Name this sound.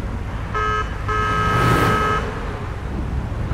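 vehicle horn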